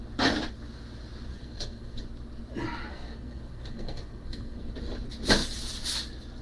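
Small plastic parts-storage drawers being pulled out and rummaged through: a few short scrapes and clatters, the longest and loudest near the end.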